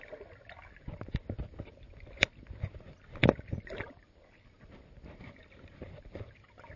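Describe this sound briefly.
Water heard from a camera held underwater: a low, uneven rush of moving water and bubbles.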